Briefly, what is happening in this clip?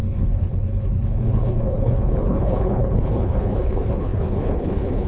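Train crossing a bridge overhead.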